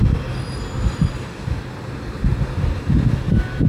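Irregular soft, low thuds and knocks as a wooden spatula works a heap of sugar into chunks of mango pickle in a cooking pot.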